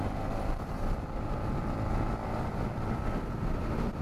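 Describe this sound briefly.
Motorcycle engine running steadily while riding, with wind buffeting the microphone; the engine's pitch drifts gently up and down with speed.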